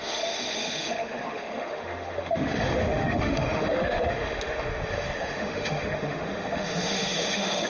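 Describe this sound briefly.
Scuba regulator breathing underwater.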